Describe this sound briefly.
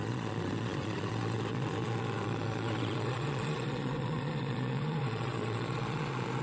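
Deutz-Fahr Agrolux 50 tractor's diesel engine running steadily under load as it pulls a rear implement through a flooded, muddy paddy field.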